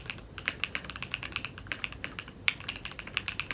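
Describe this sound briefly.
Custom E7-V2 mechanical keyboard with an aluminum plate, Tropical switches lubed with Krytox 205g0 and GeekArk BOW keycaps, typed on at a steady pace: a fast stream of clacky keystrokes with a few short pauses.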